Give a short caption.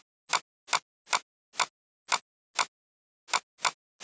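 Computer mouse button clicking.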